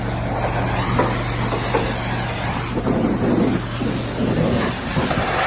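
Pressure washer running: a steady hiss of high-pressure spray on a truck's cab and wheel over a constant low drone, with uneven surges as the spray moves.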